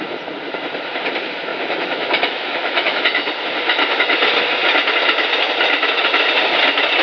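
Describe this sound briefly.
Kiha 87-series Twilight Express Mizukaze diesel-electric train passing, with wheels clicking over the rail joints.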